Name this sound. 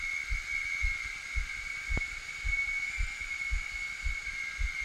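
RC helicopter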